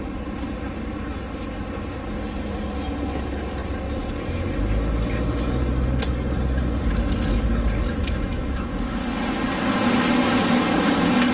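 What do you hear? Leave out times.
Steady low road and engine rumble heard inside a moving car's cabin, with small light rattles.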